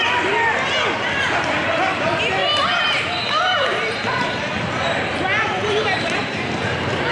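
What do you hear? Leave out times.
Basketball dribbling and bouncing on a hardwood court, with short sneaker squeaks and a hubbub of players' and spectators' voices echoing in a large hall.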